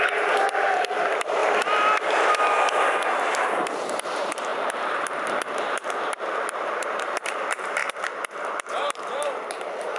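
Roadside din with indistinct voices and many sharp clicks scattered throughout.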